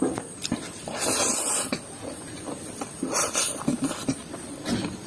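Close-up eating sounds: a man chewing a mouthful of rice and pork curry eaten by hand, with short wet lip smacks and clicks, and one longer noisy sound lasting about half a second just after a second in.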